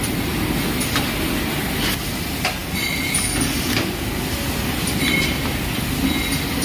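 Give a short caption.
Pneumatic clamp fixtures working: sharp clicks and brief air hisses now and then as the air cylinders and valves switch the clamps. Under them runs a steady low rumble of workshop machinery.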